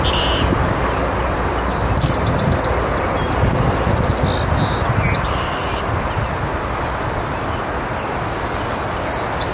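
A small songbird singing two short bouts of quick, high notes and trills, several seconds apart, over a low rumble.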